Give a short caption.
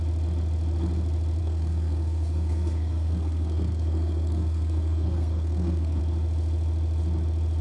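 Cummins ISC inline-six diesel engine of a 1999 Nova Bus RTS, heard from on board.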